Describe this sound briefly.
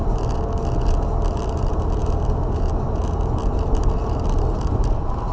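Car driving at highway speed, heard from inside the cabin through a dashboard camera: a steady low rumble of engine and tyres on the road, with faint irregular clicks.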